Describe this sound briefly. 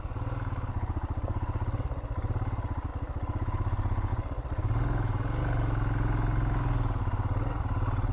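Royal Enfield Himalayan's single-cylinder engine running at low speed on a rough dirt track, its pitch rising and falling as the throttle opens and closes, over a heavy low rumble.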